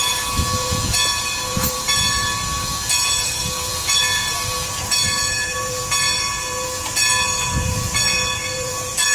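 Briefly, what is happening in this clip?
Strasburg Rail Road No. 90, a 2-10-0 Decapod steam locomotive, working hard with a rapid, steady exhaust beat.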